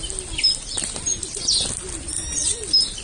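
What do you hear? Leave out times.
Mixed flock of feeding birds, mostly red-cowled cardinals with saffron finches, sparrows and doves: many short, falling chirps and calls overlapping, wings flapping as birds come and go, and low coos underneath.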